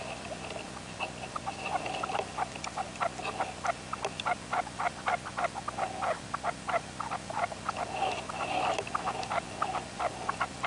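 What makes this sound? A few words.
partridge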